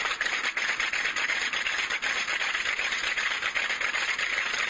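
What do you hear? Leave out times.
Simulated WWII warplane engine sound played from an RC sound module through two small speakers.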